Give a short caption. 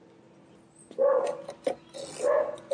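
Hand work with small parts: a plastic zip bag crinkling and clicking over a faint steady hum.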